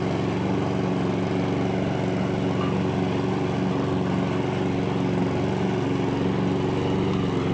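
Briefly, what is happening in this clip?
Walk-behind petrol rotary lawn mower running at a steady engine speed while it cuts grass.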